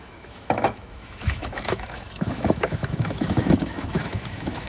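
Corrugated cardboard box flaps being handled and folded back: a run of irregular knocks and scrapes of cardboard, thicker from about one and a half seconds in.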